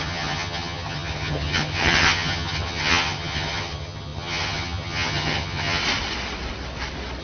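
Dry leaf litter crunching underfoot and leafy branches rustling as they are grabbed and pulled, in several short, irregular crunches.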